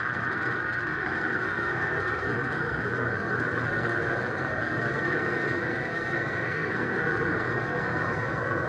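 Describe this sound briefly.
A steady, unbroken mechanical rumble that holds an even level throughout.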